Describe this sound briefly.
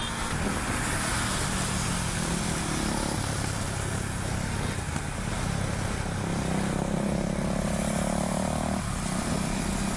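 A group of KTM Duke single-cylinder motorcycles riding together, engines running hard as they pull away and accelerate.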